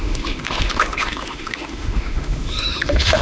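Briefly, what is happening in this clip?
Water splashing and sloshing in irregular bursts as feet wade through shallow water, over a low rumble.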